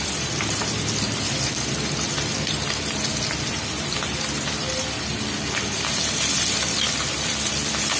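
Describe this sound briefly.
A fresh batch of flour-coated chicken pieces deep-frying in hot oil in a wok: a steady sizzle with scattered small pops and crackles.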